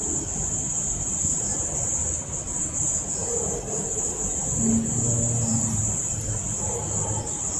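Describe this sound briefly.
A faint, steady, high-pitched insect trill, like a cricket's, runs throughout.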